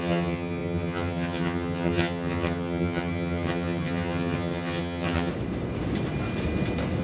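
Hong Kong double-decker tram running on its rails, heard from the upper deck: a steady low rumble broken by irregular clicks and clacks from the wheels and track. A faint thin high squeal comes and goes as the tram takes the curve.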